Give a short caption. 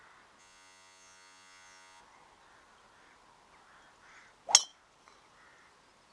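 A golf club striking a teed-up ball on a tee shot.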